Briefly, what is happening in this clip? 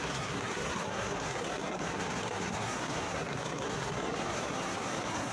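Riding noise from a BMW S1000XR motorcycle on the move: a steady rush of wind on the bike-mounted microphone.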